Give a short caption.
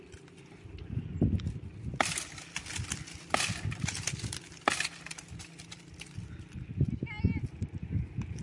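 Branches being snapped and pulled off a tree by hand: sharp cracks and twig rustling.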